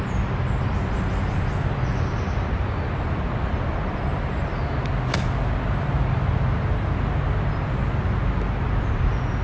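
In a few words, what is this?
golf club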